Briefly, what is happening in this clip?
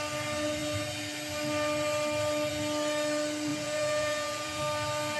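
CNC router spindle running with a steady whine while its small carving bit cuts a relief pattern into a teak wood door panel, the bit rasping through the wood.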